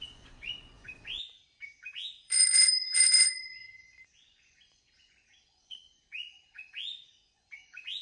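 Birds chirping in short, repeated downward chirps, with two loud ringing strikes close together about two and a half seconds in. The background hum under the chirps stops abruptly about a second in.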